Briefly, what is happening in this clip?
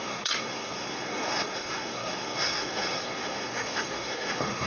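Dog nosing tennis balls around in a metal muffin tin: scattered light taps and knocks.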